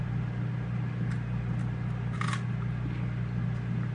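A steady low electrical hum throughout, with a couple of faint clicks and one short, sharp crunch about two and a half seconds in as a small puffed corn snack ring is bitten.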